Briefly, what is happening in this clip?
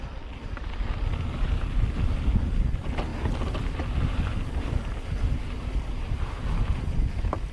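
Wind buffeting the camera microphone over the sound of mountain bike tyres rolling on a rocky dirt trail. Scattered clicks and knocks come from the bike rattling over rocks.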